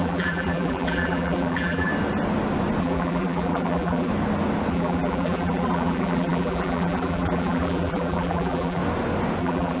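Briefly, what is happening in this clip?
MBTA commuter rail train arriving.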